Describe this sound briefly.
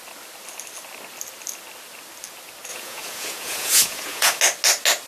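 Whole coffee beans rattling inside a glass jar as it is shaken: a soft swish.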